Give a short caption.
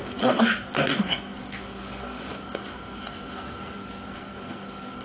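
Sharp clicks and knocks of a plastic plate and Cheerios being handled.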